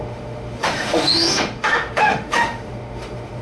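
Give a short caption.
Cordless drill running into wood in short bursts.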